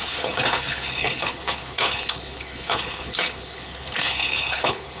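Chunks of peeled potato dropped one at a time into a saucepan of hot water, each landing with a short plop or knock: about a dozen irregular hits over a few seconds.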